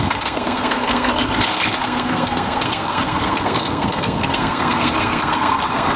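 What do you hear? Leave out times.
Miniature ride-on train rolling along small-gauge track: a steady rumble and clatter of steel wheels on rail, with a running small engine.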